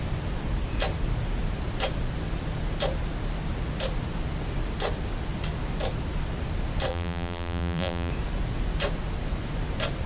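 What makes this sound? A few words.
clock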